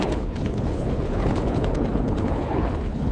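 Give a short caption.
Wind buffeting the body-worn camera's microphone during a parachute canopy descent: a loud, steady rumble that swells and eases in gusts.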